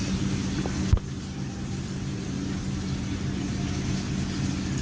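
TecQuipment H1F hydraulic bench pump running with a steady hum while water circulates through the pipe rig. A single sharp knock about a second in is the loudest sound.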